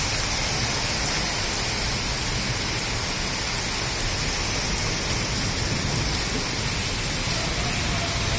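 Heavy rain falling steadily on a paved courtyard: an even hiss with scattered faint drop ticks.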